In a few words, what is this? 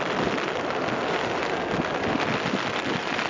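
rain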